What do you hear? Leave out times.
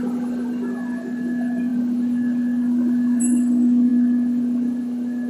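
Belt-driven coriander (dhaniya) pulverizer, with its electric motors and suction blower, running with a steady hum.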